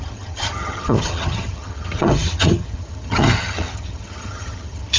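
A handful of irregular knocks and thumps as a tight-fitting sheet of drywall is pushed and knocked up into a ceiling opening against its wood framing; the sharpest knock comes just over two seconds in.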